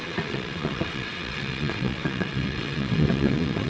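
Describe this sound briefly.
A long intermodal container train's flat wagons rolling past at steady speed. Continuous wheel-on-rail rumble and clatter swells and eases as the wagons go by.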